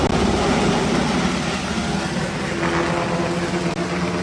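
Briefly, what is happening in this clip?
Military helicopter hovering low while attempting to land, its rotor and turbine noise loud and steady.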